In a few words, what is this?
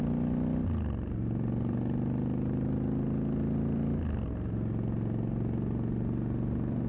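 motorcycle engine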